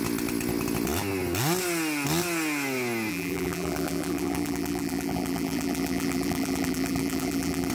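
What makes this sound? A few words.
chainsaw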